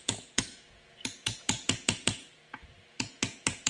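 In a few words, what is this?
transmission parts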